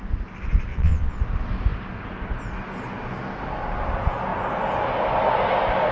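Wind buffeting the microphone in gusts while small birds chirp high and on and off. From about halfway a steady rushing noise builds, the sound of an approaching train.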